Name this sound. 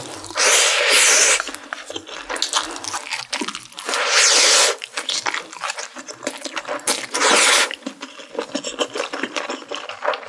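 eating noodles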